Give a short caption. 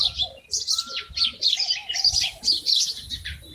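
Small birds chirping rapidly and continuously in high, short notes.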